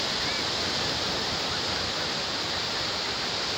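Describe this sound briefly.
Ocean surf breaking and washing up a flat sandy beach: a continuous, even rush of waves.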